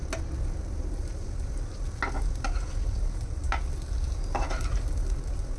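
Potato cutlets frying in shallow oil in a non-stick pan, with a faint steady sizzle, while they are turned over with plastic and wooden spatulas. The spatulas give a few sharp clicks and scrapes against the pan, the loudest about three and a half seconds in.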